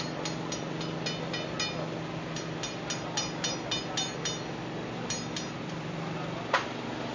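Quick, ringing metal-on-metal taps from a mechanic's tool working on a rally car with a wheel off, about seventeen of them in short runs of three or four, then one sharper clank near six and a half seconds in. A steady engine hum runs underneath.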